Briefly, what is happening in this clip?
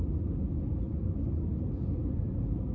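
Airbus A320-200 cabin noise during descent toward landing: a steady low rumble of the engines and airflow, heard from a window seat over the wing.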